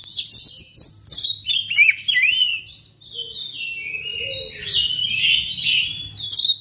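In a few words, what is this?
magpie-robin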